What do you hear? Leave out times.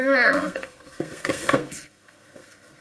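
Rustling and handling noise from a paper gift bag and knitted winter clothing being taken out.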